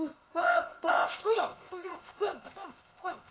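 A rapid series of wordless vocal cries, about three or four a second, each rising and then falling in pitch. Several overlap and are loudest about half a second in.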